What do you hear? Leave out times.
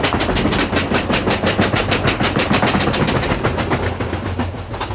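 Cargo pallet rolling along the roller conveyor floor of a C-130 Hercules cargo hold.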